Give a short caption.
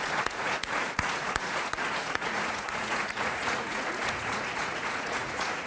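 Audience applauding: many people clapping at once, breaking out suddenly and holding steady.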